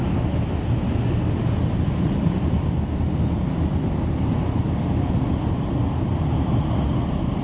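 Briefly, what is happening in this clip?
Helsinki Metro M200 train running between stations, heard from inside the carriage: a steady rumble of wheels on rail and running gear, with a faint steady whine over it.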